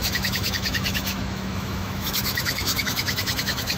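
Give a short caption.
Hand-drill friction fire: palms rubbing a wooden spindle rapidly back and forth, its tip grinding against a wooden hearth board with a scratchy, rasping hiss.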